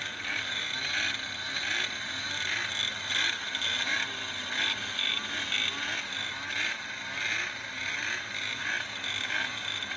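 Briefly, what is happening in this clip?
Many small two-stroke moped engines running together, idling and being revved, their overlapping pitches wavering up and down in a continuous buzzing din.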